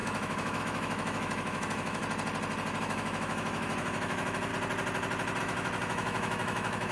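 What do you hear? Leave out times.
Home-built rhombic-drive Stirling engine running steadily with a fast, even mechanical clatter.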